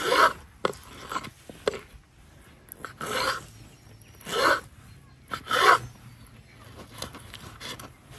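Knife cutting through dragon fruit on a wooden cutting board: several short slicing strokes, four of them louder, each a brief scrape through the flesh and skin, with small taps of the blade on the board in between.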